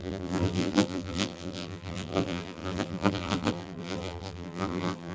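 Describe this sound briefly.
A cardboard toy box being torn open by hand: glued flaps ripping, paper tearing and crackling, with many sharp clicks and scrapes.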